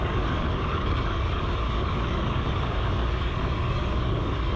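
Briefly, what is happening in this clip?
Suzuki FZ 50 moped's small two-stroke single-cylinder engine running steadily as it rides along a dirt road.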